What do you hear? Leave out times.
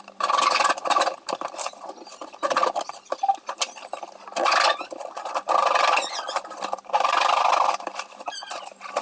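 Packing tape and cardboard being torn by hand as a taped cardboard parcel is opened.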